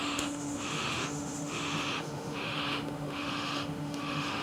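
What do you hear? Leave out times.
Juvenile yellow-tailed black cockatoo begging for food.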